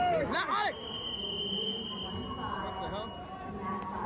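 Loud shouting voices in the first second. Then a long, steady, high-pitched tone holds for about two and a half seconds as the wrestling is stopped, over gym crowd noise.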